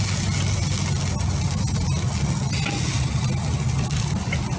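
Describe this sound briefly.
Sauce-basted pork chops sizzling and crackling on a charcoal grill grate, over a steady low hum.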